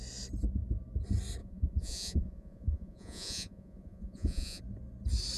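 Barn owl nestlings' hissing begging calls, the nest-box "snore": six rasping hisses, about one a second. Soft knocks and scuffs from the owls shifting on the wood-chip floor of the nest box, over a low steady hum.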